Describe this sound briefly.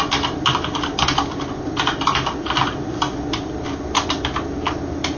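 Typing on a computer keyboard.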